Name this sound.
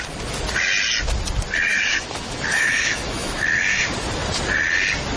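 duck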